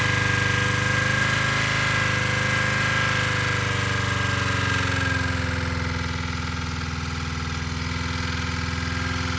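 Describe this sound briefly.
Ford Fusion engine running unevenly on silicone caulking in place of oil, its speed slowly rising and falling.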